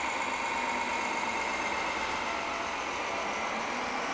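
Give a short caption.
Radio-controlled MAN model truck driving under load with a low-loader trailer: a steady motor-and-gear whine that drifts a little in pitch, together with an engine-like running sound.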